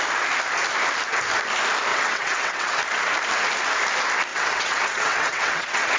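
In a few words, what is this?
applause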